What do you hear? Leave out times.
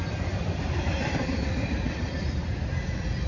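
Double-stack container well cars of a CSX intermodal freight train rolling past close by: a steady rumble of steel wheels on rail.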